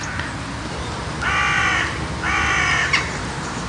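Carrion crow cawing twice, each caw just over half a second long, about a second apart.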